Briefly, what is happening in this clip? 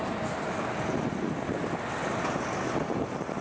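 Steady rumbling noise with a faint constant hum from the cruise ship Artania's machinery as the ship passes close by.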